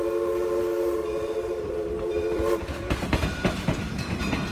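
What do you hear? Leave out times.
Southern 2-8-0 No. 401's steam whistle, a chord of several tones, sounding the grade-crossing signal: long, long, short, long.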